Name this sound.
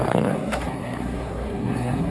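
engine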